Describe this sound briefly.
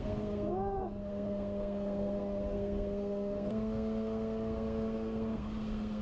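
Kawasaki ZX-6R's inline-four engine running through a slip-on exhaust with its baffle removed, riding at steady moderate revs in traffic.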